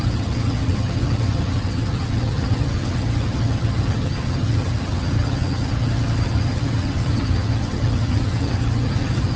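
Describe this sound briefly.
Heavy machinery engines running steadily, a deep, unchanging drone from a truck-mounted tub wood shredder and a grapple wheel loader working beside it.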